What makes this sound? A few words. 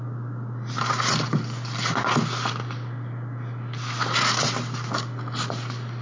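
paper booklet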